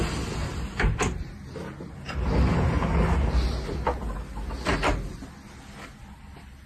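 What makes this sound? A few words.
cupboard door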